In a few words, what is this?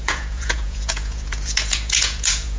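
computer mouse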